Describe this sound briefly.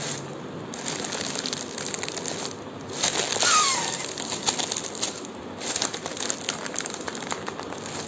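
Pink foil party balloon being pressed flat by hand, its film crinkling and crackling in scattered bursts, while air hisses out through a pen refill pushed into its valve.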